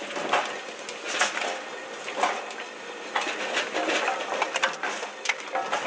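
Split firewood pieces clattering and knocking against each other as they tumble over the spinning star-disc rollers of a Posch firewood processor's cleaning screen. The knocks come irregularly, several a second, over a steady machine hum.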